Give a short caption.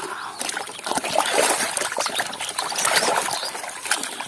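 Muddy water sloshing and splashing in a basin as a plastic toy is swished around in it by hand, with irregular splashes and drips.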